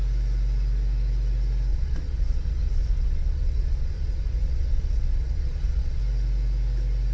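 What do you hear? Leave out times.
Ninja countertop grill running, giving a steady low hum from its fan.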